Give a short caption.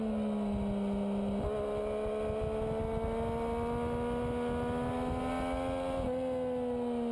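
Sport motorcycle engine held at high revs with wind rush on the onboard camera. The pitch rises and falls through the corners, with a few sudden steps where gears change.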